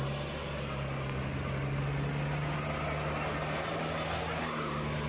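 Mahindra Scorpio SUV's engine pulling steadily under load, its note climbing a little, as it wades through a shallow rocky stream, with water splashing around the tyres.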